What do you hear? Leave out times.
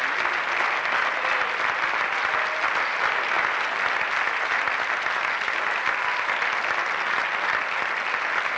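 Theatre audience applauding steadily at the curtain call that ends a stage performance.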